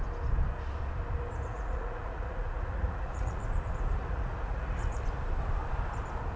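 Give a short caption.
Outdoor ambience.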